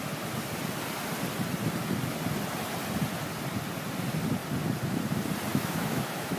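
Wind buffeting the microphone in gusts over the wash of small waves breaking on a sandy lake shore.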